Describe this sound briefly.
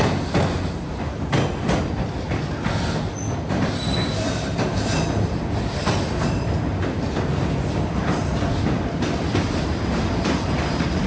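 Narrow-gauge passenger train running, heard from the platform between the coaches: wheels clattering and clicking over the rails, with thin high wheel squeal coming and going on the curves. The sound is loud and continuous.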